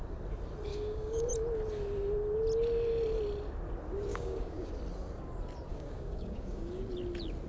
Unnamed Road, Louth, UK - grey seal soundscape ...
grey seal soundscape ... generally females and pups ... parabolic ... bird calls ... skylark ... starling ... pied wagtail ... pipit ... all sorts of background noise ...